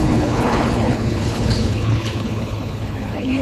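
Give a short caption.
Busy city street ambience: a steady rumble of road traffic from passing cars and buses.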